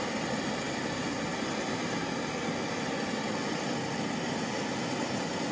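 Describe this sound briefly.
Hand-held gas torch flame burning with a steady hiss, preheating a brass trumpet valve casing before it is fluxed and soft-soldered.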